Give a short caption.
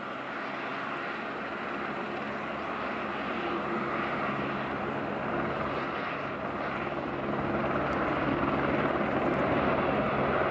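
Airbus Helicopters EC130T2 helicopter, with its Arriel turboshaft and Fenestron tail rotor, running and lifting off into a low hover.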